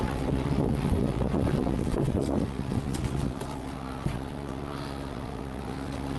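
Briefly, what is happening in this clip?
Semi-truck diesel engine idling steadily.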